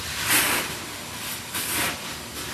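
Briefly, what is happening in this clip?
A few faint, short rustles of a leather-and-suede handbag and the things inside it being handled and moved about.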